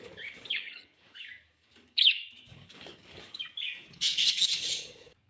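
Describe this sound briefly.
Caged budgerigars chirping in short, high, repeated calls.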